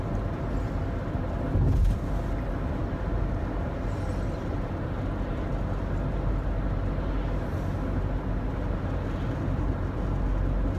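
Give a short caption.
Road noise inside a moving car's cabin: a steady low rumble of engine and tyres on the road. A few short low thumps stand out.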